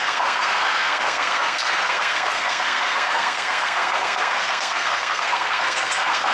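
Chicken pieces frying in hot oil in a pan: a steady sizzle with a few faint crackles.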